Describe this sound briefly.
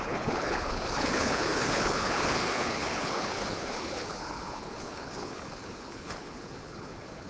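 Rough sea surf washing against a rocky shore.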